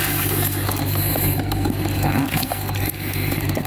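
An engine running steadily with a low, even drone, with scattered light clicks and knocks over it.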